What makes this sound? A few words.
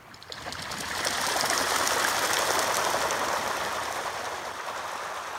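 ducks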